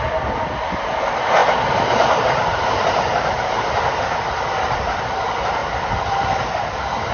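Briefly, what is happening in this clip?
Kintetsu 80000 series Hinotori electric limited express train passing alongside the platform.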